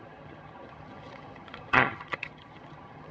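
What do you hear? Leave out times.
A deck of tarot cards being shuffled by hand: small scattered card clicks.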